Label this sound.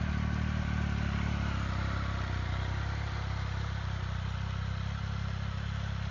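motorcycle exhaust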